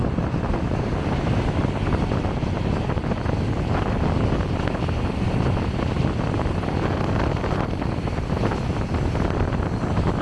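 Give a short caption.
Loram RG-401 rail grinder train running alongside a moving car, first as a low steady hum.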